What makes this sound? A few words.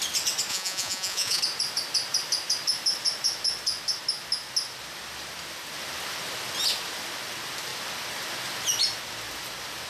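lovebird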